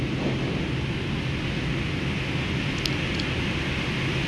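Steady flight-deck noise of a Boeing 777 on approach: a constant rush of air over a low, even hum, with two faint clicks about three seconds in.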